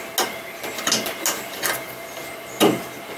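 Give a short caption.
Small Allen key turning a screw into a metal gantry plate on an aluminium extrusion: irregular light metallic clicks and ticks as the key is turned and re-seated in the screw head.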